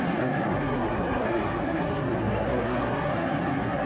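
Sailing ship's engine running steadily as the ship manoeuvres under power, with wind buffeting the microphone.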